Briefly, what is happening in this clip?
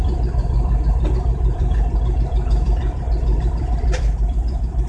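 A vehicle engine idling steadily, an even low drone that does not change.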